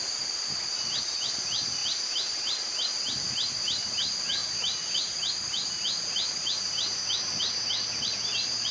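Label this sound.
tailorbird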